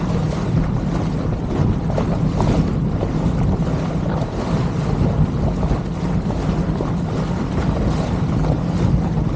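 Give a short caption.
Motorboat engine running steadily under way, with wind buffeting the microphone and water rushing past the hull.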